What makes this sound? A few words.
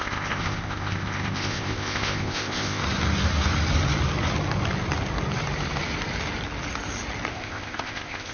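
street ambience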